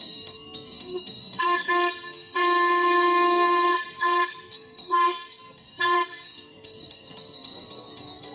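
Chime whistle of a ride-on scale model Norfolk & Western class A locomotive blowing a series of blasts: two short, one long of about a second and a half, then three short, with the locomotive's steady running beat underneath.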